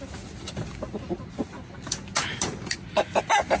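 Chickens clucking, with a quick run of short, sharp clicks and snaps from about two seconds in as pliers work the tie wire on chicken-wire mesh.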